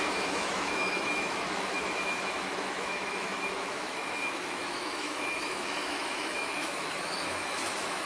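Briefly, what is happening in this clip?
Scania K340iB coach's diesel engine pulling away and accelerating.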